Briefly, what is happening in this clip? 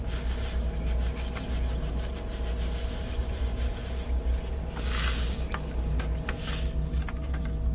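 Powdered water-maker storage compound pouring from a plastic pouch into a bowl of water with a soft hiss.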